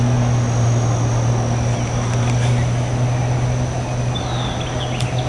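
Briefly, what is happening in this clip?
Pond-side outdoor ambience.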